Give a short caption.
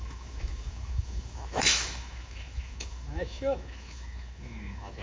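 Two golf drives off the tee.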